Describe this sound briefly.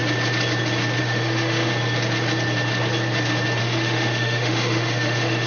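Metal lathe running steadily, its motor and drive giving a steady hum with a high whine as the spindle turns a Stihl MS661 chainsaw piston in a holder.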